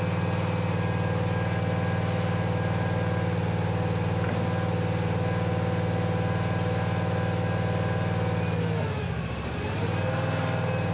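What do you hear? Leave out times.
Trailer-mounted well drilling rig's engine running steadily, with a steady mix of tones.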